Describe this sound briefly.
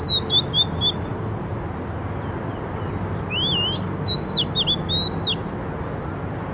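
Oriental magpie-robin singing.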